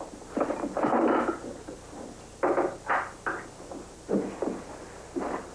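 A run of knocks and wooden clatters, about seven in all, spread over the few seconds: a wooden door being opened and things being handled.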